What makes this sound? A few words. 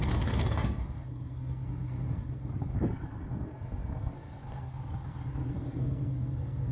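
car engine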